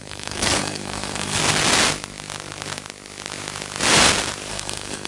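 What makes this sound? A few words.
radio static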